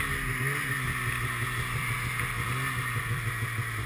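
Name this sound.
snowmobile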